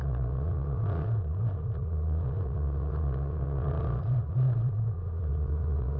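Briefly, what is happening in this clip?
Moto Guzzi V85TT's air-cooled V-twin running steadily while riding at parade pace.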